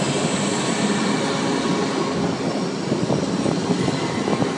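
Union Pacific passenger cars rolling past on the track: a steady rumble of steel wheels on rail, with scattered clacks from about three seconds in as the last car goes by.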